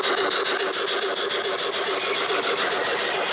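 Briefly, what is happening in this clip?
Gauge 1 (1:32 scale) model train, a steam locomotive pulling freight wagons, rolling past with a dense, steady clatter of its metal wheels on the rails.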